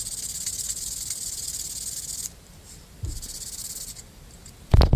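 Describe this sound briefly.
Sandpaper rubbing on a wooden sword grip by hand.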